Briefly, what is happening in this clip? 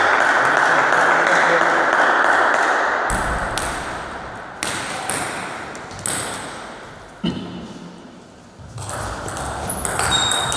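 Table tennis ball clicking off bats and table.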